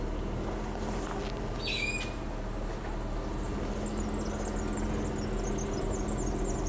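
Car engine running as the car pulls away, a steady low hum heard from inside the cabin. A bird gives one falling squawk about one and a half seconds in, and high twittering birdsong comes in over the second half.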